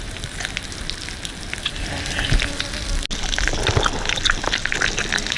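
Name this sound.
sizzling food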